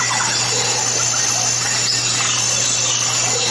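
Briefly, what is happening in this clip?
Forest ambience: several birds chirping and trilling on and off.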